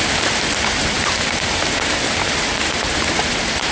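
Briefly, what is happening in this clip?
Rain pattering with scattered sharp drop clicks.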